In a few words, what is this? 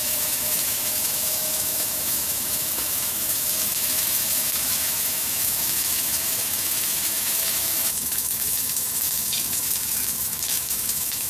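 frying food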